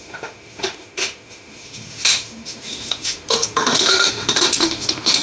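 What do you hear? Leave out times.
Metal clinking and scraping as the inner-fitting lid of a pressure cooker is handled and fitted into the pot. A few scattered clicks come first.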